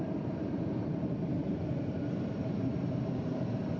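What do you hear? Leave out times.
An 81-553.3 metro train pulling into a station.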